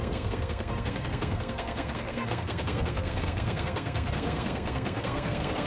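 Automatic rifle fire: a sustained, loud stream of rapid shots without a break.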